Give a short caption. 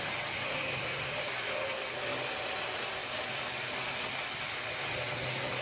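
An electric drill runs with a sanding or polishing bit against the inside of a steel axe head's eye: a steady motor hum under an abrasive hiss.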